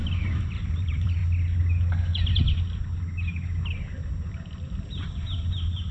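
Small birds chirping repeatedly in short calls over a steady low rumble, which fades about halfway through.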